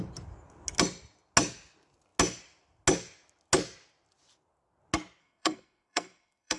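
Claw hammer striking a salvaged wooden fence board to knock out its nails: about ten sharp blows with a slight metallic ring, in two runs of five separated by a short pause.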